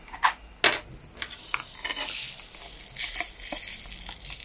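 Small rhinestones sliding and pouring out of a 3D-printed plastic diamond-painting tray into a plastic pot, a soft rattling hiss that comes in two spells. Two light plastic clicks from handling the tray come in the first second.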